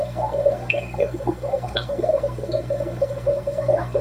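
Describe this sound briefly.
Aquarium water bubbling and gurgling continuously, with small droplet ticks, over a low steady hum.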